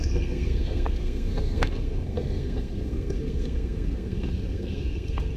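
Outdoor ambience with birds chirping a few times over a steady low background rumble, and a few faint clicks.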